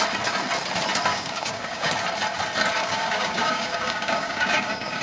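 Horse-drawn potato spinner clattering steadily as it is pulled over gravel, its iron wheels driving the gearing and spinning tines in a rapid metallic rattle.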